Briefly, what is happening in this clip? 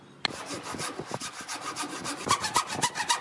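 Mallet striking a wood chisel in groups of quick, sharp blows as it chops into a pine beam.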